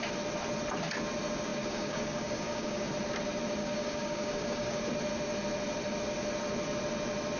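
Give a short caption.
Mammography unit running with a steady electrical hum.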